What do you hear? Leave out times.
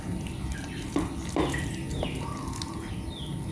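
Large spoon stirring wet flour dough in a glass bowl, with a few sharp knocks of the spoon against the glass. Faint high chirps sound in the background throughout.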